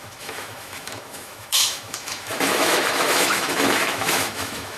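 A plastic backpack buckle snaps shut with one sharp click a little under two seconds in, followed by about two seconds of nylon fabric rustling as the pack is handled.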